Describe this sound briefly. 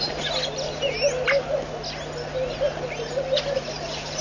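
Many birds calling at once: a dense chatter of high chirps and twitters, with a short lower call that rises in pitch repeated throughout.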